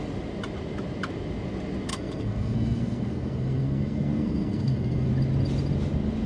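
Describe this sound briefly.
Van engine and tyre noise heard from inside the cab as it pulls onto the highway and speeds up.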